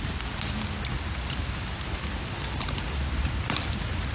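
Wood campfire crackling, with a few sharp, scattered pops, the loudest one late on, over a low steady rumble.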